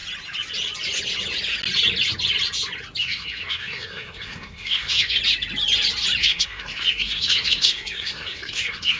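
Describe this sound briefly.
Aviary birds, cockatiels among them, chirping and chattering continuously.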